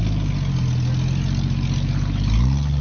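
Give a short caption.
Jeep Grand Cherokee's engine revving under load as it drives out of a deep mud pit.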